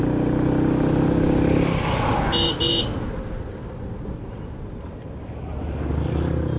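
Motorcycle engine running steadily in road traffic, with two quick horn beeps about two and a half seconds in. The engine sound drops back, then swells again near the end.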